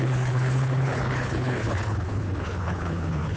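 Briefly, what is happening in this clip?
Small snowmobile engine running steadily.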